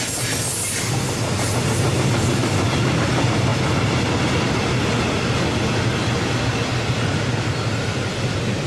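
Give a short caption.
Freight train of timber wagons approaching and rolling past.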